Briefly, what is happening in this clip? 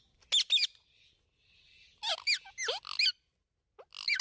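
Indian ringneck parakeets calling in short, separate bursts of high, shrill squawks and chirps with quickly sliding pitch. There are brief pauses between the bursts.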